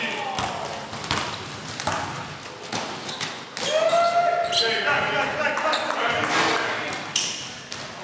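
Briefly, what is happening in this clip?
Live basketball game sound in a gym.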